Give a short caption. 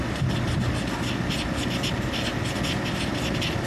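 Paper tortillon (blending stump) rubbing graphite shading into a paper tile: faint, repeated soft scratching strokes, with a couple of light clicks.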